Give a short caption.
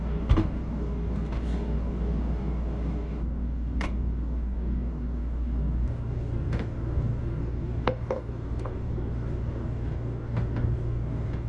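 Steady mechanical hum of a motor or fan, with a few sharp clicks and clinks; the hum changes abruptly a few times.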